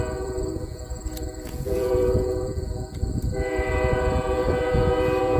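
A train, not yet in sight, sounding its multi-note chime: a long blast, a brief drop about half a second in, then a long blast again with a higher note joining a little past the middle, over a low uneven rumble.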